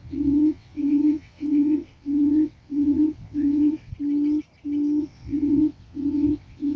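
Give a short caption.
Buttonquail's low hooting call, the lure for the trap.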